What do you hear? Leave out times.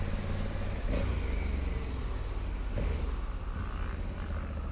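Honda Africa Twin's parallel-twin engine running steadily as the motorcycle rides along, with wind noise over it.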